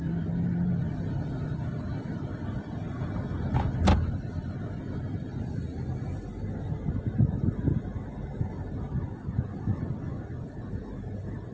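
Road noise inside a moving Toyota car's cabin: a steady low rumble of tyres and engine at cruising speed, with one sharp knock about four seconds in.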